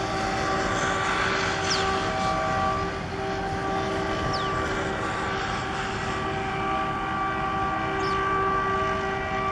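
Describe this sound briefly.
YDM-4 metre-gauge diesel locomotive approaching under power. Its ALCO 251 engine gives a steady drone while its multi-tone horn sounds in long, sustained blasts with short breaks.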